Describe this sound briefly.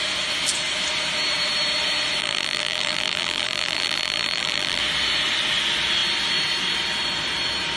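Bottom-arbor rip saw with automatic feed running steadily while ripping wooden boards.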